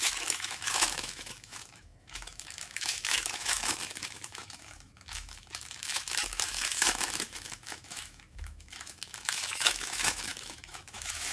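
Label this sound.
card pack wrapper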